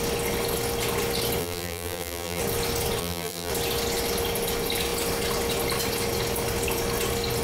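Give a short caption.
Low steady background hiss with a constant mid-pitched hum and faint, scattered ticks; no distinct event stands out.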